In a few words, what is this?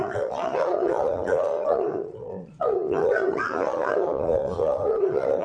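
dog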